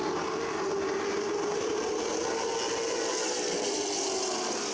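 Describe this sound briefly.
Short-track stock car engines running hard as two race cars lap the oval together.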